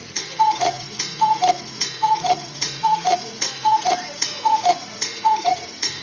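Black Forest cuckoo clock striking the hour: the cuckoo calls over and over, each call a higher note followed by a lower one with a click, a little more than once a second. The calling stops near the end.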